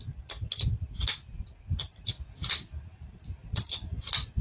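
TRM folding knives being flicked open and snapped shut by hand: sharp metallic clicks of the blades deploying and locking, about nine at uneven intervals, some in quick pairs.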